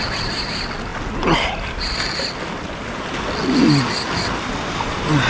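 Sea swell washing steadily over rocks, with a man's low grunts of effort, three falling groans, the loudest about three and a half seconds in. A thin high buzz comes and goes several times.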